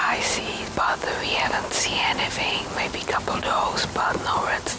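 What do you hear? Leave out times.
Whispered speech: a person talking in a low whisper, continuing throughout.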